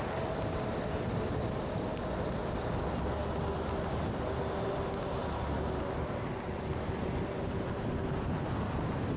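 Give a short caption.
Wind buffeting the microphone of an electric scooter ridden at about 35 mph, mixed with road and traffic noise.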